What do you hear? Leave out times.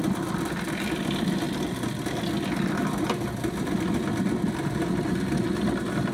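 Fleetwood 500MT2 drill press's 115 V motor running steadily, spinning an empty chuck with no load.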